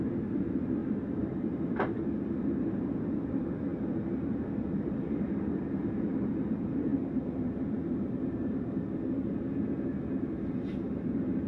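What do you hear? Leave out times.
Forge running with a steady low roar.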